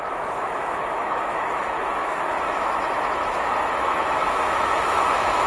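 Electric freight train approaching from a distance, its rolling rumble growing steadily louder.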